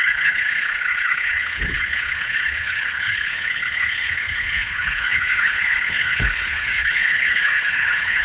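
DCC sound decoder (ESU LokSound 5) in an N gauge Class 74 model locomotive playing its locomotive running sound through a small sugar-cube speaker, a steady sound as the model pulls its coaches along the track. Two dull thumps come about two seconds in and again near six and a half seconds.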